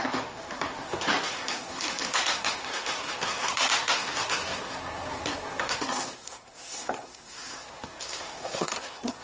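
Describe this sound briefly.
Paper and small objects being handled and shuffled.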